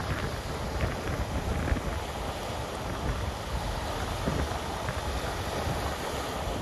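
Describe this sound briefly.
Small Baltic Sea waves breaking and washing up on a sandy beach, a steady surf wash, with wind gusting on the microphone.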